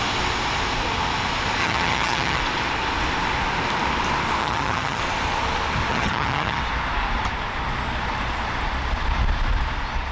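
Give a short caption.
Airbus EC135 helicopter with its twin Turboméca Arrius turboshaft engines running on the ground: a steady turbine whine over a constant rush of noise.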